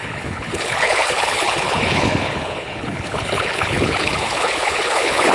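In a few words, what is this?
waves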